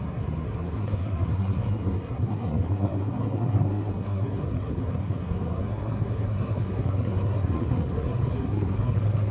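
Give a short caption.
Cummins ISL9 inline-six diesel of a 2010 NABI 40-foot suburban transit bus, heard from on board while the bus is under way.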